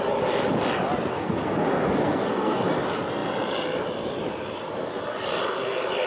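The twelve small OS model engines of a 1:10 scale Dornier Do-X flying boat model drone together steadily as it flies past.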